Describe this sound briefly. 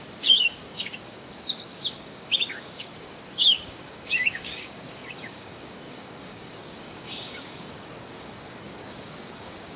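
Birds chirping in short scattered calls over a steady, high insect trill.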